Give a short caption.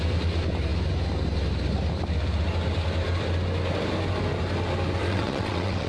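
Hino concrete mixer truck's diesel engine running as the truck drives off, a steady low rumble.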